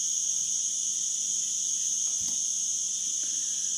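A steady high-pitched drone of insects in the background, with a faint brush of tarot cards being moved in the hands about halfway through.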